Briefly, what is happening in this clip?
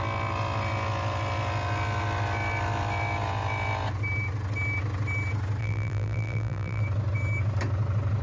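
Mitsubishi Canter fire truck's engine running with its power-take-off fire pump engaged: a whine that dips in pitch as it comes in, runs steady.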